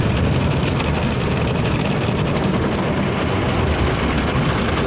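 Automatic car wash spraying water and foam over a car, heard from inside the closed cabin as a steady, loud, low rush of noise.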